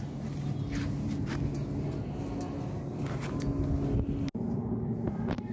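Royal Enfield Super Meteor 650's parallel-twin engine idling steadily through an aftermarket exhaust, a deep even bass note. Near the end the sound cuts out for an instant, then an engine idles on.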